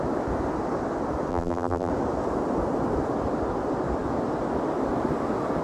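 Steady wind buffeting the microphone: a continuous rushing rumble with no breaks.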